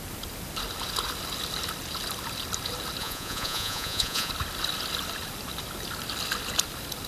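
Water gently lapping and trickling among shoreline rocks, with a few faint small clicks.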